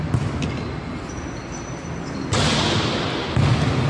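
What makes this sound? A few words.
basketball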